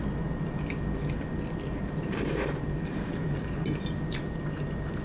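Close-up eating sounds: chewing a mouthful of spaghetti, with a short louder mouth noise about halfway through. Later come a few light clicks of a metal fork against the plate.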